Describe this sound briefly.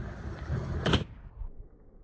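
Skateboard on a concrete skatepark.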